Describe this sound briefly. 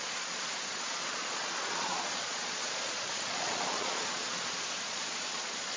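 A swollen, muddy brook in spate rushing fast over rocks.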